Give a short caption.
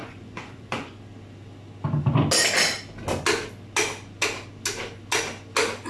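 Kitchen clatter of cookware and utensils: a string of sharp clinks and knocks at uneven intervals as pots, lids and utensils are handled on the hob and counter.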